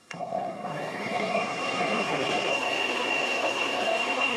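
Electric hand mixer with dough hooks switched on with a click, its motor whine rising as it spins up over about a second and then running steadily as it mixes yeast dough.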